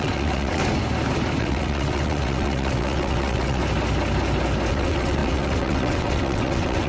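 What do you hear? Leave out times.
Isuzu 6BG1 inline-six diesel engine, freshly semi-overhauled, being started: a brief click.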